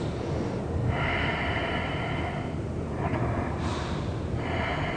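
A woman breathing audibly and slowly while holding a yoga pose: two long breaths of about a second and a half each, with a shorter, fainter one between them.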